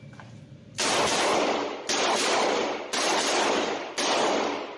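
Four shots from a Ruger GP100 .357 Magnum revolver, fired at an even pace about a second apart, each with a long echo.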